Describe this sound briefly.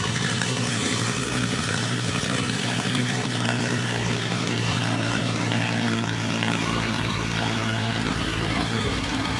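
Massey Ferguson 9500 tractor's diesel engine working hard under the heavy load of two harrows dragged through tilled soil: a loud, steady drone that holds one pitch throughout.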